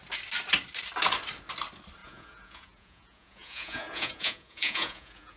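Steel tape measure being handled and reeled in, clicking and rattling in two bursts of a second or so, the second ending in a couple of sharp snaps.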